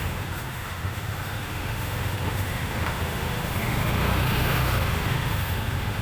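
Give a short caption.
Small motorcycle and scooter engines running in a busy street, with a steady low hum.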